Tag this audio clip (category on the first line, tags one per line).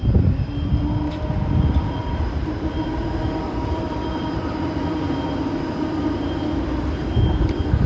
Sound effects > Vehicles
field-recording
tram
Tampere